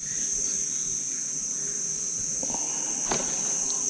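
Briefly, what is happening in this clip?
Steady high-pitched insect chorus, cricket- or cicada-like, with a few faint knocks.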